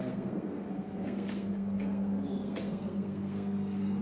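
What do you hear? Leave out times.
Steady hum of a passenger train carriage's onboard equipment, holding one low tone, with scattered light clicks and knocks.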